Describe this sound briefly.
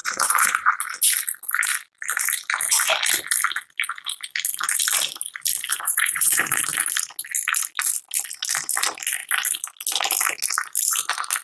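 Hot milk poured in a thin stream from a height into a mug of beaten coffee and sugar, splashing unevenly and frothing into foam.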